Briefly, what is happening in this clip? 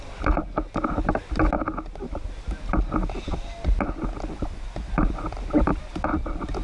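Action-camera handling noise.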